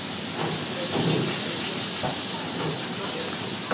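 Steaks sizzling in hot frying pans on a gas range: a steady hiss, with a couple of short knocks partway through.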